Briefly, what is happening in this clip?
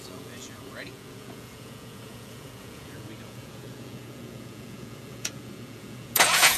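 Jeep CJ5 engine on a freshly fitted single-barrel carburetor restarted warm.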